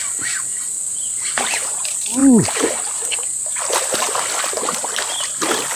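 A hooked snakehead thrashing and splashing at the surface of a small pond while it is played on a rod, with scattered splashes and small clicks. About two and a half seconds in, a short pitched call rises and falls, and a steady high insect hiss runs underneath.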